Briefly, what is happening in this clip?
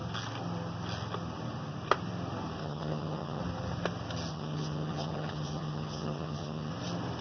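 Light, irregular clicking from hand work with tools at the intake manifold of a 5.3 L LS V8, over a steady low hum.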